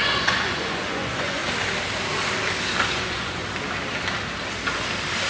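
Ice hockey rink during play: a steady rushing noise of skates on the ice, faint distant shouts, and three sharp clacks of sticks and puck about half a second, three and five seconds in.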